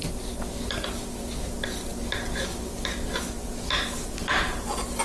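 Large kitchen knife pressed down through the edge of a baked brownie, its blade faintly clicking and tapping against the countertop: a scatter of light ticks, with two sharper clicks near the end.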